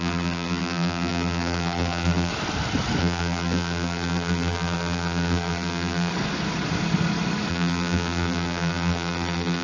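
Motor vehicle engine running steadily at a cruising pace, with a low hum and rumbling road noise from vehicles on the move. The hum is clearer in the second half.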